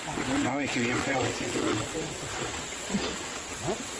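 Men's voices, indistinct, with one drawn-out call rising in pitch about a second in and quieter talk after it.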